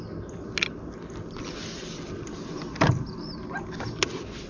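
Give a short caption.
A steady low hum with birds chirping faintly, broken by a few short sharp knocks and clicks.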